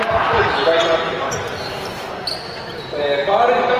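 A basketball bouncing on a hardwood gymnasium floor, with people's voices calling out in the hall.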